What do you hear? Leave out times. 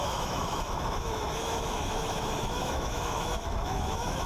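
Electric drift kart driving, heard from onboard: a whine that wavers up and down in pitch over heavy wind noise on the microphone.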